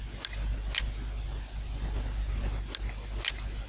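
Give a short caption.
Computer keyboard and mouse clicks during data entry: scattered single sharp clicks at irregular spacing.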